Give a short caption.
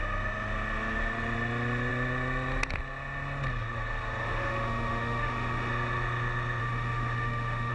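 BMW K1300S motorcycle's inline-four engine running under way, with rushing wind noise.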